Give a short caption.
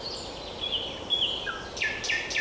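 Nightingale singing.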